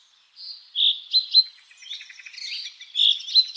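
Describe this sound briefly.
Birdsong.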